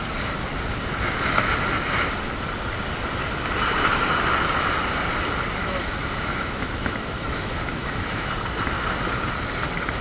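Steady wash of small waves breaking against rocks, with wind noise on the microphone.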